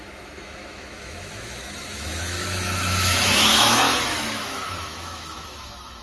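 Suzuki Carry kei mini truck driving past, its small three-cylinder engine and tyres rising to their loudest about three and a half seconds in, then fading away. The sound cuts off shortly before the end.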